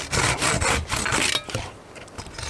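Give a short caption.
Hand saw cutting through a mossy wooden branch in quick back-and-forth strokes, in four runs with short pauses between them.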